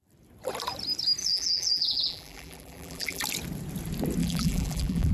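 A songbird sings a short trill of quick descending notes about half a second in, over a faint trickle of water. A few clicks follow, then a low rumble builds toward the end as a landing net moves in the water.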